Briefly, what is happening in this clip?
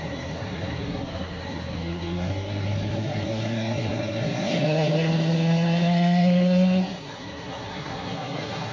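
1972 Chevrolet Monte Carlo's V8 engine pulling under way.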